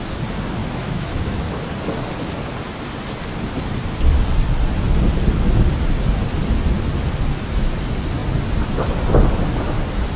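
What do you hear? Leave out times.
Thunderstorm.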